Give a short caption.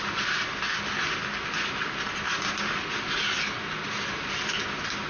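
Old cardboard tube carton being torn open by hand: faint, irregular crackling and rustling of dry card and paper.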